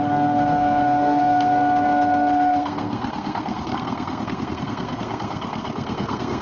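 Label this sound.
warning buzzer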